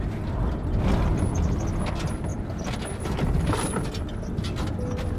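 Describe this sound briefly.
Patrol car running, with irregular rattling and clicking from the cabin and its gear over a steady low rumble.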